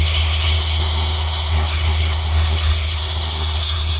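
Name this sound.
car polisher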